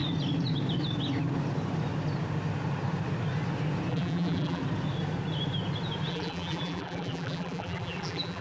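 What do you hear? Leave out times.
Case Puma 150 tractor and New Holland BR7050 round baler working at a distance, a low steady engine rumble. Birds sing in short chirping phrases over it throughout.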